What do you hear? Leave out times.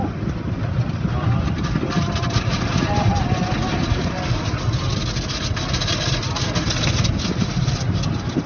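Automatic car wash heard from inside the car: cloth strips of the wash rubbing and slapping over the windshield and body over a steady low rumble of the machinery.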